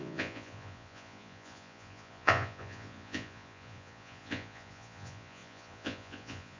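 A hand squishing thick pakora batter in a steel bowl: soft, wet squelches, with a sharper knock or slap against the bowl every second or so.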